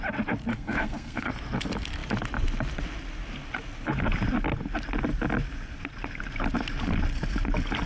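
Strong wind buffeting a boom-mounted action camera in a low rumble, mixed with irregular splashing and slapping of choppy water around the windsurf board and rig as the rider climbs up and hauls the sail upright.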